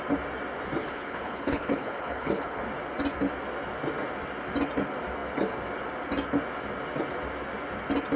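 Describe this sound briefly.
Automated folding-test rigs repeatedly folding Galaxy Z Fold3 and Flip3 phones open and shut.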